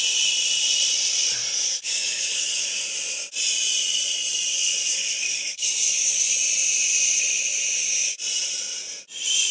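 Steady hiss, mostly high-pitched, broken by brief dropouts every one to three seconds.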